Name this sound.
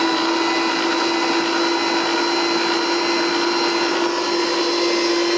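meat grinder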